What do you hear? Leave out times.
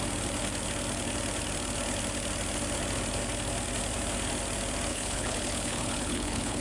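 Belt-driven wheat thresher running steadily while threshing, its drum and blower going together with the engine that drives it in one constant, unchanging machine noise.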